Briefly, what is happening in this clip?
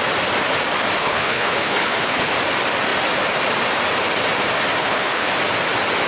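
Waterfall: a steady, unbroken rush of falling water at an even level throughout.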